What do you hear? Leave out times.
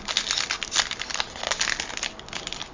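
A hockey card pack wrapper crinkling and being torn open by hand, in a run of short rustles and rips.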